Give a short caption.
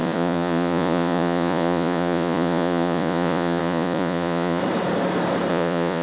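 Suzuki Boulevard S40's single-cylinder engine heard from the handlebars while riding.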